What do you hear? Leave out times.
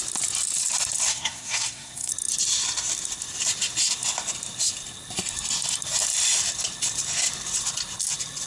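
Black nylon knife sheath rustling and scraping with sharp clicks as a full-tang hunting knife is handled, slid into it and its retaining strap fastened.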